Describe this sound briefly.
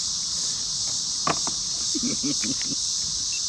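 Steady, high-pitched droning of insects.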